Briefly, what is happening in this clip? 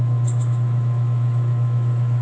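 Metal lathe running with the workpiece spinning in the chuck: a steady, even motor hum.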